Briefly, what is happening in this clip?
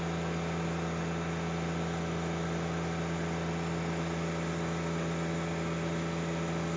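John Deere 1025R's three-cylinder diesel engine running steadily at full throttle, holding one even pitch, while its hydraulic pump is loaded against a restriction valve during a flow test.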